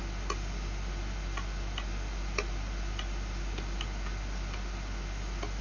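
Light, irregularly spaced clicks from a computer mouse scroll wheel turning a web page, about a dozen scattered through, over a steady low hum.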